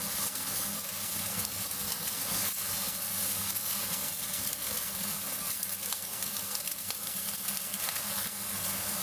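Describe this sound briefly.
Kitchen cooker hood fan running with a steady hum.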